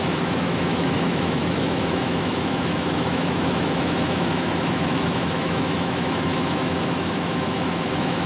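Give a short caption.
Yanmar 850 combine harvester's diesel engine and threshing machinery running steadily under load while cutting rice, heard loud and close from the driver's seat.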